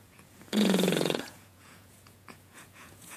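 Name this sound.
voice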